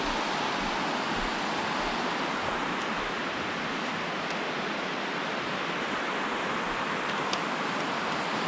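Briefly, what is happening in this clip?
Water rushing steadily down a concrete spillway.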